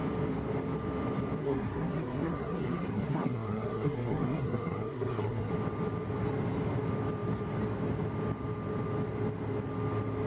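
Cabin noise inside a Bombardier CRJ-900 climbing after takeoff: a steady drone of its two rear-mounted GE CF34 turbofans and rushing air, with several steady hums over it.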